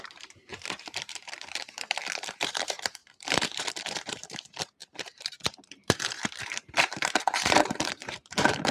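Foil trading-card pack being torn open and its wrapper crinkled, in several bursts of crackling rustle with a sharp click a little past the middle.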